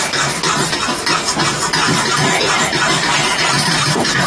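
A metal fork beating pancake batter in a glass bowl: quick, irregular clicks of the fork against the glass, with one sharper click at the very start.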